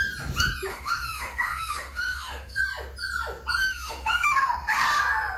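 A Boston Terrier whimpering: a quick run of short, high whines, each falling in pitch, about two a second. A rougher, louder cry comes about four and a half seconds in, then a longer falling whine near the end.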